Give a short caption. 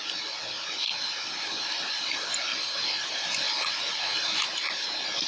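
Computer keyboard keys pressed one at a time: about ten separate sharp clicks at uneven intervals, over a steady hiss of microphone noise.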